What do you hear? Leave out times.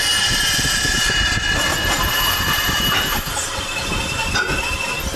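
Boring machine running, its rotating boring bar cutting through a cast-iron pump housing: a steady, loud machine noise with thin, high whining tones over it.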